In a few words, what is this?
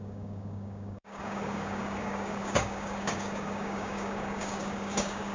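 household knocks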